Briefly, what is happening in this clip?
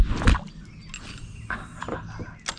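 Birds chirping over a steady low hum, with handling noises and a few sharp knocks on a plastic fishing kayak.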